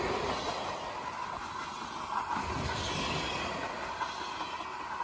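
A train's cars rolling past on the rails, the wheels clattering over the track, with a steady high tone over the rail noise.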